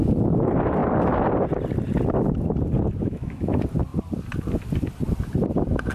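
Wind buffeting a phone's microphone outdoors, a loud rumble that is strongest in the first two seconds and then comes in short, choppy gusts.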